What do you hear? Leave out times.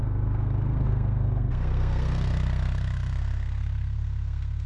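Four-wheeler (ATV) engine running steadily as it drives through snow, towing a trailer that packs down the trail. It is heard mostly from on board, and the engine note shifts abruptly a few times.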